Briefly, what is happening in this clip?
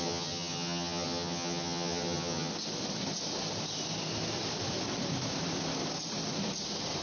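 PS foam lunch box forming, cutting and stacking machine running: a steady, loud mechanical noise with a hiss and faint scattered ticks.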